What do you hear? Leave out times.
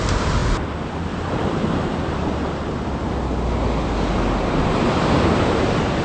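Sea surf breaking and washing up a sandy beach, with wind buffeting the microphone.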